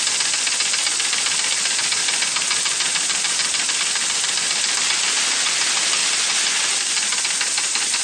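Compressed air hissing steadily through a homemade copper-pipe steam engine built from hardware-store parts and run on shop air, with a fast faint ticking joining in near the end as the engine tries to turn.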